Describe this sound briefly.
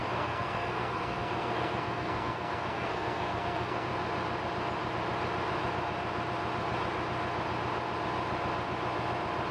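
Loud, steady engine-room machinery noise: other running diesel machinery and ventilation, an even din with a low rumble and two steady whining tones that do not change.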